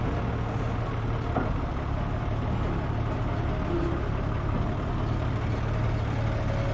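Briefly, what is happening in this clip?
TCM forklift's engine running steadily at low revs as the forklift creeps forward and slides its forks under a load on a truck bed.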